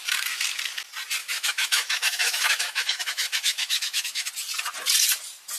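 Scissors cutting through paper, cutting out a paper template in a rapid run of short snips. A brief louder sound comes about five seconds in.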